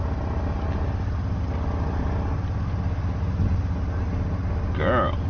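Steady low rumble of a truck's running engine, heard from inside the cab.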